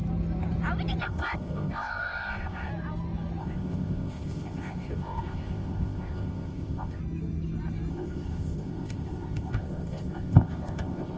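Airliner cabin noise while taxiing after landing: a steady low engine rumble with a constant droning hum. A voice is heard briefly about a half to two and a half seconds in.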